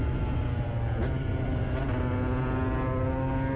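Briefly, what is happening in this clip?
KTM 125 EXC two-stroke single-cylinder engine revving hard while riding.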